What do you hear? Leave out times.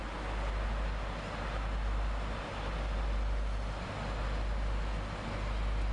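Class 43 InterCity 125 (HST) diesel power car pulling into a station platform, its engine growing louder as it nears.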